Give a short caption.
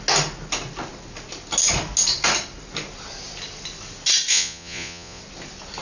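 Steel blocks and clamps of a hand-operated workshop press clanking and knocking as they are moved and set, about nine sharp metallic knocks at uneven intervals.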